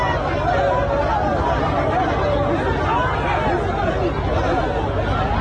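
A crowd of many people talking at once, a steady hubbub of overlapping voices with no one voice standing out.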